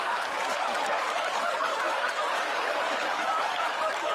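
Studio audience laughing and applauding together, a steady wash of clapping and laughter that slowly fades near the end.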